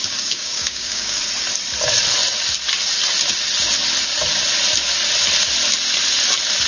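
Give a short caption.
Sliced bell peppers sizzling steadily in hot oil in a ceramic-coated pan.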